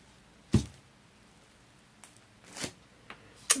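Plastic paint cups being handled on a work table: one sharp click a little under a second in, then a few fainter clicks and a short scrape as a cup is set down and another picked up.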